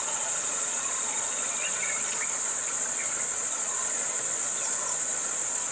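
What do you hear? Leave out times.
Steady, high-pitched drone of a chorus of insects.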